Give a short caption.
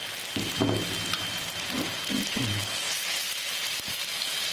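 Chicken masala frying in hot oil in a wok, a dense crackling sizzle as whisked yogurt is poured in and spread.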